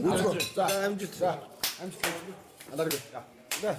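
Men's voices talking and exclaiming around a dining table, with three sharp clicks: two about two seconds in and one near the end.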